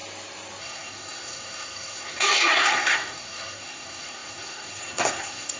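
Cashews, raisins and almonds tipped into a steel kadai of hot oil and ghee, clattering against the metal about two seconds in, then a shorter clink a little before the end as they are stirred about.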